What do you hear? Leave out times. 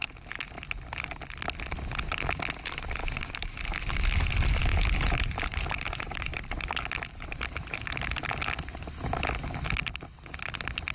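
Torrential rain pelting the river surface and the kayak deck, a dense, steady hiss of countless drop impacts.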